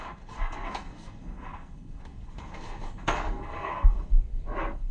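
Hands turning a plastic-shelled bicycle helmet: soft rustling and scraping with a few light knocks.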